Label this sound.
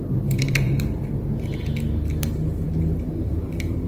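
hand tool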